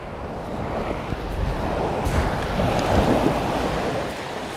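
Sea waves washing onto a round-pebble beach, the wash swelling to its loudest a little past halfway and then easing off.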